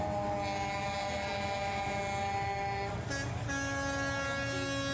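Semi-truck air horns blowing long and steady, several sounding together, with the blend of pitches changing about three seconds in.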